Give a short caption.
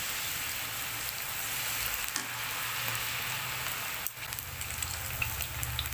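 Batter-coated rolled tempe (tempe mendoan) deep-frying in hot oil in a pan: a steady sizzle with fine crackling throughout.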